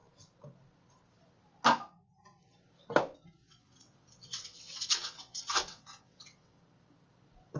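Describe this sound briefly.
Cardboard trading-card boxes handled and set down on a table: a series of sharp knocks and taps.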